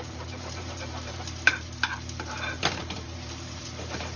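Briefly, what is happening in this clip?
Sea bass fillets sizzling in foaming butter in a frying pan while a spoon bastes them with the hot butter, the spoon scraping and clicking against the pan.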